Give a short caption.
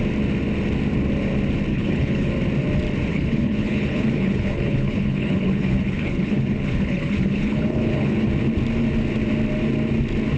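Mercury Marine engines of a Motion Powerboats 43GT catamaran running at speed over open ocean, a steady engine drone over rushing wind and water noise.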